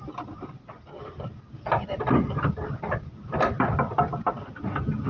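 Irregular light knocks and clicks of a Toyota Avanza suspension arm being handled and worked into its mounts under the car, coming thicker and louder from about one and a half seconds in.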